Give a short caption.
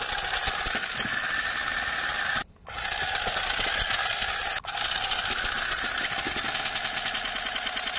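Small motor and plastic gears of a toy walking monkey running fast on 10 to 12 volts, far above its normal battery voltage, a loud rattling whir with the legs clattering. It stops and restarts abruptly several times.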